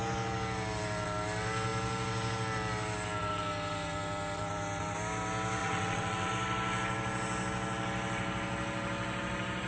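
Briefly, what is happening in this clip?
Blackhawk 125 paramotor's engine and propeller droning overhead in flight.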